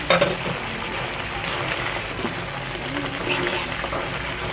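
A wooden spatula stirring chopped vegetables in a metal kadai, with a steady low sizzle as they cook on medium heat in the water they have let out. A single sharp knock of the spatula on the pan comes about a third of a second in.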